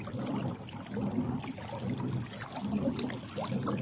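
Pedal-drive fishing kayak under way: water gurgling and splashing along the hull, with a low churning that swells about twice half a second in time with the pedal strokes, and scattered light clicks.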